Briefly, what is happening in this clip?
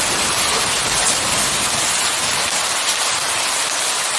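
Steady rain with two rolls of thunder.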